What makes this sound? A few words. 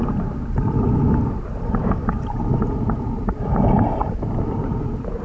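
water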